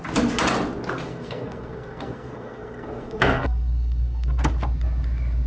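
Glass door with a metal push bar rattling and clanking as it is pushed. About three and a half seconds in a sharp knock, then a steady low hum.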